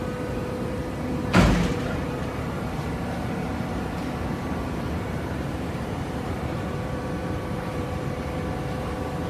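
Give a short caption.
Horizontal hydraulic baler running with a steady machine hum made of several fixed tones.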